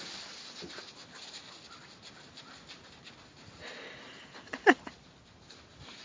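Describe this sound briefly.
Dog vocalising excitedly.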